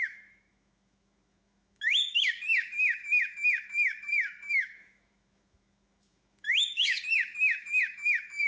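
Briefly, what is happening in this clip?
Cockatiel giving a repeated dawn call.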